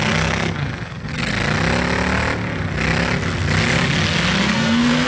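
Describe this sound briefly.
Demolition derby pickup trucks' engines running loud and rough, revving up and down several times, with a rapid sharp crackle in the exhaust.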